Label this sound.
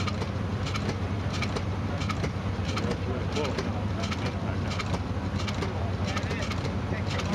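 stationary engine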